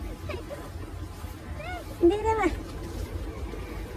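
A person's voice calling out once, about two seconds in, for about half a second, the pitch rising and then falling.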